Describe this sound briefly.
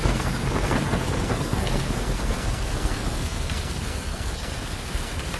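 Heavy rain pouring.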